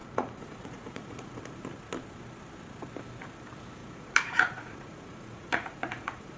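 A few light clicks and taps from pens being picked up and handled. The loudest is a quick double click about halfway through, followed a second later by a short cluster of clicks.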